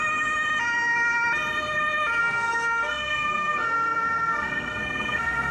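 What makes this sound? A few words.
ambulance siren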